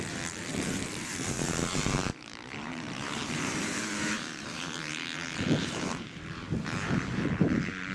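Motocross dirt bike engines racing on a dirt track, revving up and falling off again and again. One bike is loud and close at first; others are farther away.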